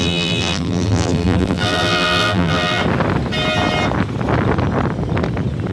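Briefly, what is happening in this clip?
Vehicle horns honking in traffic over a heavy rumble of wind on the microphone from riding along the road.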